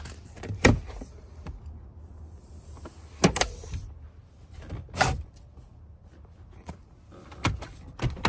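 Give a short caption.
Handling noise inside a car cabin: about a dozen knocks and thuds at irregular intervals.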